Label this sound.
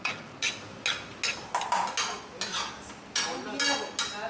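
ladle and bowl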